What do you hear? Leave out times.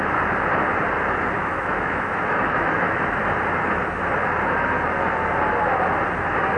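Weak shortwave AM broadcast from Radio Congo on 6115 kHz heard through a Kenwood TS-2000 receiver: steady, muffled static and hiss, with faint programme audio barely showing through the noise.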